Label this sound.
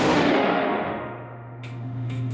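rifle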